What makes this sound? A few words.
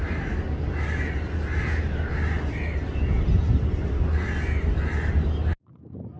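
crow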